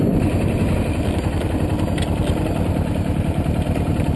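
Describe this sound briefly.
Motorcycle engine idling steadily with an even low pulse as the bike stands still.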